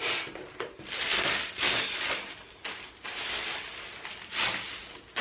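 Thin plastic shopping bags rustling and crinkling as they are handled, in several short bursts.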